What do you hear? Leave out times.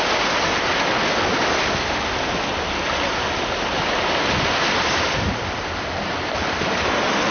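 Small sea waves breaking and washing up a sandy beach.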